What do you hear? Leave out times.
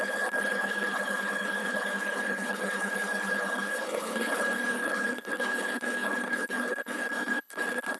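Self-propelled crop sprayer running down the road, heard from inside its cab.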